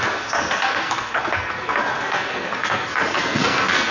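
Table tennis rally: the celluloid-type ball clicking sharply off the bats and the table, several times a second at irregular spacing.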